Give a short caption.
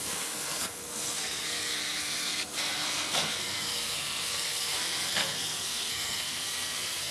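CNC plasma cutter's torch cutting steel plate: a loud, steady hiss of the plasma arc and its gas jet.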